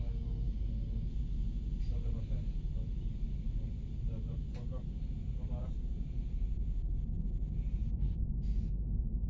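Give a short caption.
Steady low rumble of a Pesa SunDeck double-deck coach running on rails, heard from inside its lower deck.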